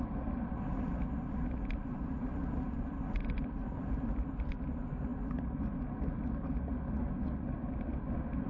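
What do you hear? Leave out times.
Steady wind buffeting and road rumble on a road bike's mounted camera microphone while riding in a group, with a few small clicks and rattles from bumps in the road.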